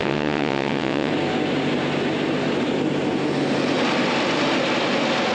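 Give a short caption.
Mahindra tractor's diesel engine running steadily under load from close by, pulling a dirt-loaded dump trailer uphill in soft ground.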